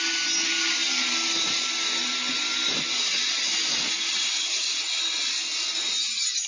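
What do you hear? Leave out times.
Handheld electric circular saw cutting pine boards in three long passes.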